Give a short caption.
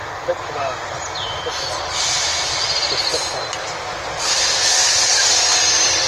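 Two coupled Class 321 electric multiple units running into the platform and slowing.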